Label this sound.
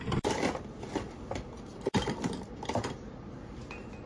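handling noise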